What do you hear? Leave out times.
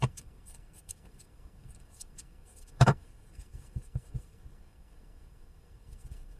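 Fabric scraps handled and laid out on a wooden tabletop: a soft rustle with four light knocks.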